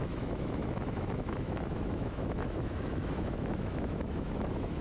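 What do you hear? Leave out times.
Steady wind rushing over the microphone of a camera on a moving motor scooter, mixed with the scooter's running and road noise.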